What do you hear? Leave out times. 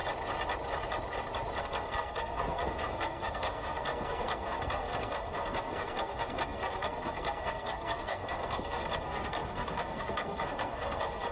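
SECR H Class 0-4-4 tank steam locomotive No. 263 working along the line, picked up close by a camera mounted on the engine: a loud, steady mix of running noise with no break.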